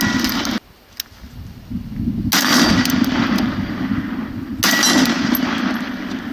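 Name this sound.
rifle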